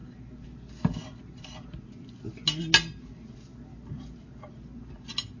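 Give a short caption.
A kitchen knife dicing onion on a glass cutting board: irregular sharp taps of the blade striking the board, some spaced out and some in quick little clusters.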